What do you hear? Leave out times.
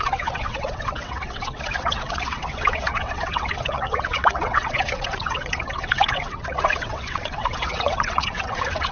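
A thin stream of water pouring and splashing steadily onto muddy plastic toy vehicles and the wet ground beneath them.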